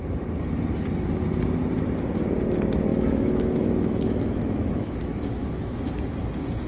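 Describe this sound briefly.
Mesquite charcoal burning hard in a chimney starter.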